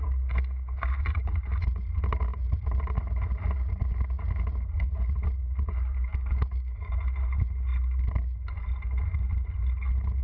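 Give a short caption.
Bicycle ride heard through a bike-mounted GoPro: a loud, steady low rumble of wind and road vibration on the camera's microphone, with scattered small knocks and rattles from bumps in the pavement.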